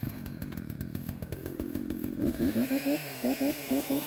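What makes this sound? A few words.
chainsaw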